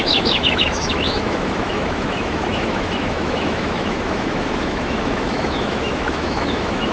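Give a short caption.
Steady rush of water from a waterfall and its stream.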